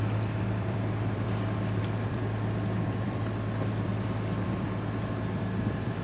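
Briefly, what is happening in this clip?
A tour boat's engine running under way, a steady low drone that does not change.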